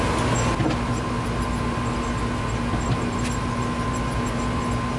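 Light handling of a wooden drawer face being fitted to a drawer: a soft knock about a second in and a sharper tap about three seconds in, over a steady background hum.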